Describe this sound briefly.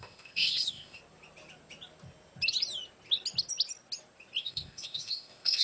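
European goldfinch singing.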